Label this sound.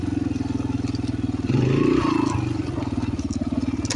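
dirt bike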